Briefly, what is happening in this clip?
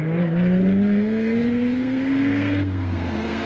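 Supercharged V6 engine of a Lotus Exige rally car under hard acceleration.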